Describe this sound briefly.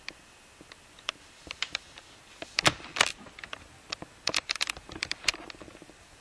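Handling noise from the webcam being moved about over a cluttered art table: scattered irregular clicks and light knocks.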